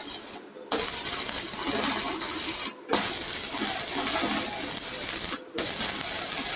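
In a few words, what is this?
welding arc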